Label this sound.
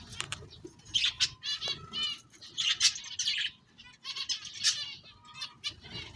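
cage birds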